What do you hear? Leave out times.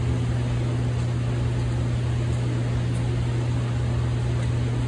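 Steady low hum and airy rush of a laboratory fume hood's exhaust fan running, unchanging throughout.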